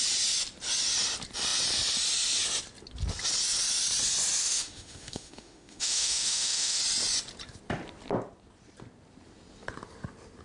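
Aerosol can of 3M Display Mount spray adhesive hissing in several bursts of one to two seconds, glue being sprayed onto a model tree's foliage. The spraying stops about two thirds of the way through and is followed by a sharp knock.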